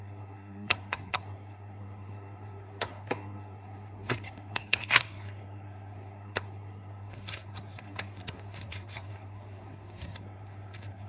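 Scattered sharp clicks and taps of fingers handling a small block of grey modelling clay in a popsicle-shaped mould, with a quick cluster of clicks about four and a half seconds in, over a steady low hum.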